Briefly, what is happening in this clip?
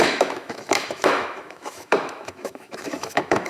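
Plastic motorcycle body panel being forced back into place by hand: a string of sharp clicks and knocks as the plastic bumps and snaps into its mounts, with brief scraping in between.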